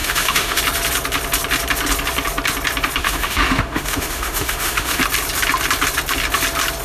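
Name slips rattling and rustling inside a plastic bucket as it is shaken and stirred by hand: a rapid, uneven patter of small clicks, with one duller knock a little under three and a half seconds in.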